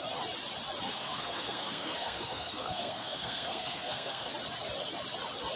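Fast, muddy stream rushing steadily past, a continuous hiss of flowing water.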